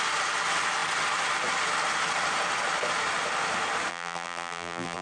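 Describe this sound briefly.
White wine sizzling as it hits a hot frying pan of sautéed vegetables, chicken and beans.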